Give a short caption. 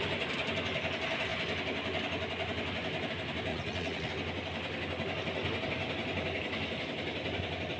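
Engine of a concrete mixer and bucket hoist running steadily.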